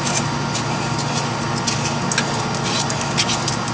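Hand-held vegetable peeler scraping the skin off a pear in short, irregular scratchy strokes.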